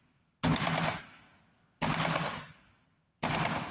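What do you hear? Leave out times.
Repeated hard bare-handed strikes on a makiwara striking post.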